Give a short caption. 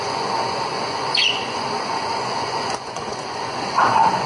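Budgerigars giving scattered short chirps.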